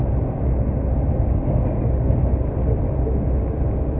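Inside a moving bus: the engine's steady low rumble mixed with road noise as it drives along.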